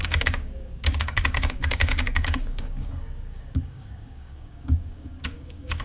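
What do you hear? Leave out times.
Typing on a computer keyboard.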